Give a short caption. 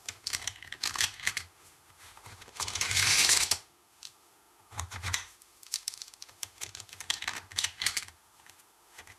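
Hard plastic toy playset and a die-cast toy truck being handled: irregular bursts of clicking, rattling and scraping as the truck and the plastic crane and elevator parts are moved.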